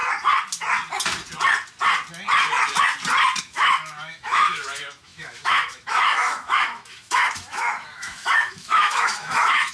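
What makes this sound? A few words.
dog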